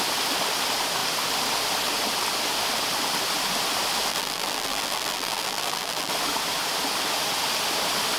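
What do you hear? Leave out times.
Waterfall cascading down rock into a boulder-filled stream: a steady, unbroken rush of falling and splashing water.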